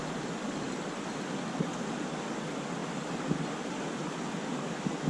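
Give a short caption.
Steady rushing of a shallow mountain stream running over rocks.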